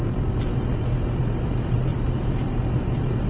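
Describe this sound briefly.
Steady low hum with a rushing noise from the workshop's air-handling equipment, with a couple of faint clicks as the paper and sled are handled.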